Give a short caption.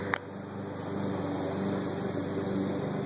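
A steady low mechanical hum.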